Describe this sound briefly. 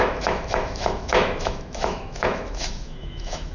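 Chef's knife chopping and shredding cabbage on a plastic cutting board.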